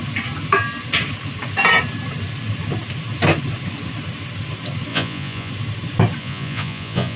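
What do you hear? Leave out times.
Kitchen clatter: metal plates, bowls and utensils knocked and set down on a tiled counter, in scattered clinks and knocks, a few of which ring briefly. Under them runs a faint steady hiss.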